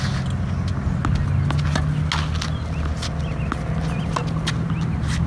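Tennis ball pops from racket strikes and bounces on a hard court: about six sharp knocks spread over the few seconds, the loudest about two seconds in, over a steady low hum.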